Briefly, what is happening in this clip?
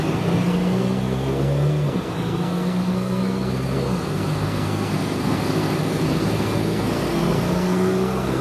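Mitsubishi Lancer Evolution X's turbocharged 2.0-litre four-cylinder revving on an all-wheel-drive chassis dyno for a tuning pull.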